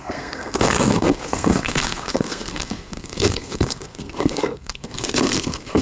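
Packing tape being peeled and ripped off a cardboard box, with the cardboard flaps rustling: a string of short tearing rasps, the loudest about a second in.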